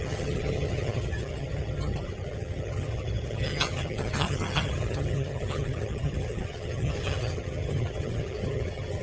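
Diesel engine of a Caterpillar D6 9U crawler tractor running steadily under load as it hauls a train of freight sleighs over packed snow, with a few short sharp creaks and clanks. The engine sound drops away suddenly near the end.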